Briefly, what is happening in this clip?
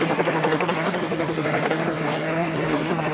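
Helicopter in flight: a steady drone of rotor and engine with a constant low hum.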